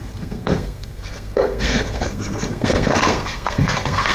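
Cardboard earbud packaging being handled: two light knocks in the first second and a half, then scraping and rustling as the inner box slides out of the outer box.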